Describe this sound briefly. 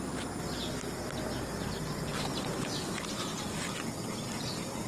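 A dog panting, with a few sharp clicks scattered through.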